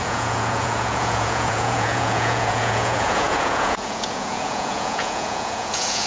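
Steam safety (pop-off) valve on a coal-fired vertical fire-tube boiler blowing off with a loud, steady hiss, then cutting off suddenly about three and a half seconds in as it reseats, leaving a fainter hiss. The valve is lifting at about 140 psi although it is set at 125, which the owner calls fine.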